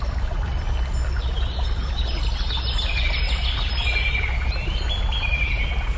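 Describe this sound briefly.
Birds chirping and trilling in short repeated phrases, many falling in pitch, over a steady low rumble.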